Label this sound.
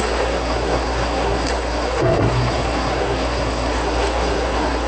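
cricket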